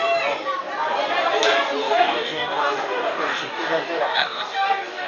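Indistinct chatter of spectators, several voices talking over one another at once.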